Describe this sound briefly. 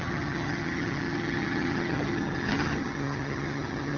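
Loader engine running steadily while it drives a hydraulic pan concrete mixer that is churning sand and cement, with a few sharp knocks along the way.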